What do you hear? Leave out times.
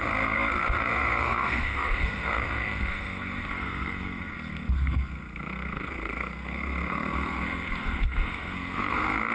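Dirt bike engine revving up and down as the bike is ridden along a trail.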